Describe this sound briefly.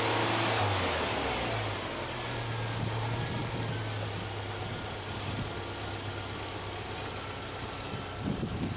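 Subaru Legacy Touring Wagon tuned by STi's EJ20 turbocharged flat-four idling steadily.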